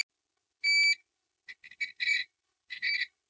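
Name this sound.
multimeter beeper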